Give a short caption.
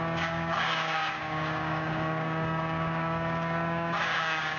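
Tractor engine driving a PTO-powered farm waste pulverizer at speed, a steady pitched hum with loud crackling bursts as dry palm fronds are fed in and shredded.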